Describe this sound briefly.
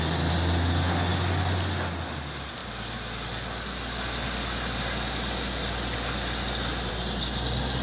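Borewell drilling rig's engine and compressor running steadily under a continuous hiss of compressed air blowing water and mist up out of the bore.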